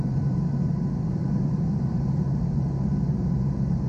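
Steady drone of a turboprop aircraft's engines and propellers heard inside the cabin: a low hum with faint steady whining tones above it.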